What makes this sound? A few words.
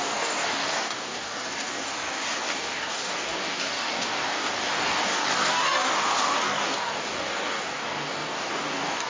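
traffic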